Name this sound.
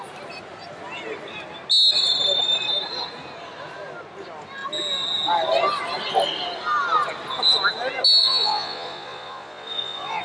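whistle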